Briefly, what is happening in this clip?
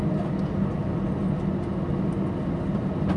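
Steady low drone inside the cabin of an Airbus A319 standing at the gate.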